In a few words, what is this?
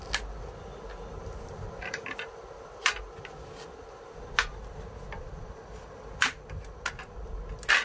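clicks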